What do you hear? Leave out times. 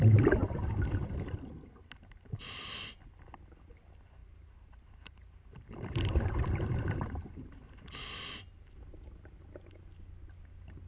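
Scuba diver breathing through a regulator underwater.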